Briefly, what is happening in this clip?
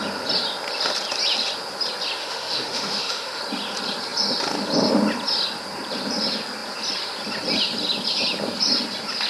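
Small songbirds chirping and twittering.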